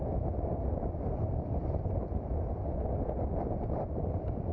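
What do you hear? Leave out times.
Wind buffeting an action camera's microphone, with a downhill mountain bike's tyres rumbling over a dirt track at speed. A few sharp clicks and rattles from the bike come through.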